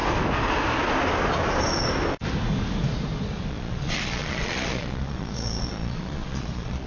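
Steady outdoor vehicle and traffic noise with a momentary dropout about two seconds in and a short hiss about four seconds in.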